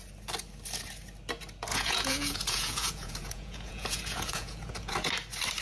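Paper banknotes and a budget binder's cash envelopes being handled: soft rustling and crinkling with scattered light taps, and a sharper click about five seconds in.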